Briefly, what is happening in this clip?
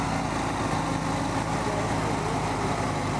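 Garden pulling tractor's small engine running hard and steadily as it drags a weight sled down the track.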